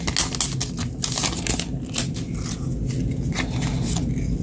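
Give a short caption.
Foil wrapper of a Pokémon booster pack being torn open and crinkled by hand.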